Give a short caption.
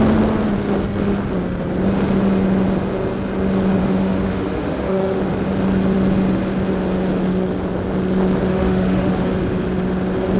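Electric motor and propeller of a GWS Slow Stick RC plane heard from a camera mounted on the airframe, running under power through takeoff and climb: a steady droning hum.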